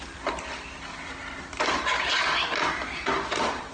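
A plastic milk bottle being handled and capped: a faint tap, then a quick run of five or six light knocks and clicks from about two seconds in.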